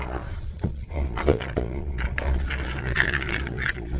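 A hand stirring horse feed pellets mixed with supplements and oil in feed buckets: a run of uneven rustling, scraping strokes as the pellets grind against each other and the bucket sides.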